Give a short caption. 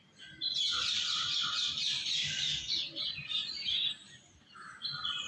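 Small birds chirping.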